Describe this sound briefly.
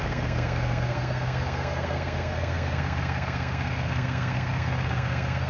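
1996 Yamaha Royal Star Classic XVZ13's 1300 cc V4 engine idling steadily.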